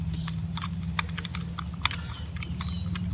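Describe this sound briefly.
Irregular light clicks and taps of a screwdriver and small metal parts as a screw is driven into an outboard motor's carburetor during reassembly, over a low steady hum.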